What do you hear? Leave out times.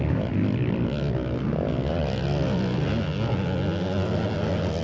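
Several 450-class motocross bikes racing on a dirt track, their engines revving up and down over and over as the riders open and close the throttle.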